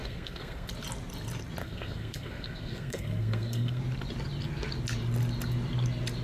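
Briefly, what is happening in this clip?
A person chewing a crunchy hard taco shell close to the microphone, with scattered sharp crunches as the shell breaks.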